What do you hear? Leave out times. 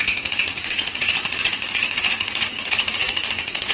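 Hand-cranked rotary egg beater whisking a thin batter in a steel bowl.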